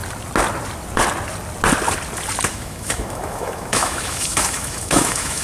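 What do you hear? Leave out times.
Thin pond ice being broken through at a frozen cattail margin.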